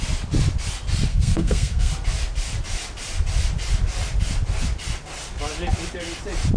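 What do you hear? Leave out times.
Hand sanding on the painted bodywork of a BMW E36, sandpaper rubbing over the panel.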